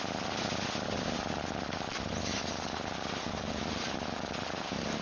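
Domestic cat purring steadily, a low rhythmic rumble, while being handled.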